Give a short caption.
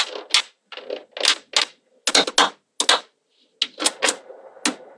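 Small magnetic balls clicking and snapping together as strips of them are set onto a wall of balls. The sharp clicks come in irregular clusters, with a softer rattle of balls shifting between them.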